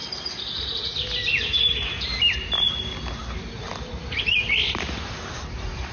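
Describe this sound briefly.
A gloved hand scraping and rustling through loose forest soil.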